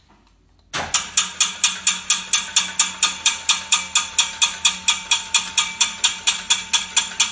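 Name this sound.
food extruder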